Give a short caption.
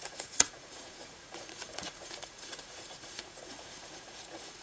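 Hands handling baby clothes and a diaper.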